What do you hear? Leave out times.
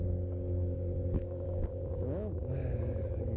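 Honda CBR1000RR's inline-four engine running at low revs as the bike rolls slowly. Its pitch mostly holds steady.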